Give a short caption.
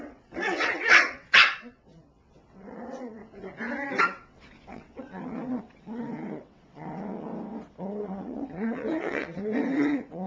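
Eight-week-old cairn terrier puppies play-fighting.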